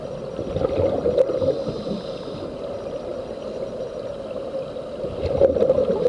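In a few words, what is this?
air bubbles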